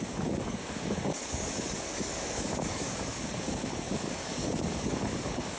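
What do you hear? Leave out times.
A large waterfall pouring onto rocks close by, a steady rushing noise, with gusts of wind and spray buffeting the phone's microphone.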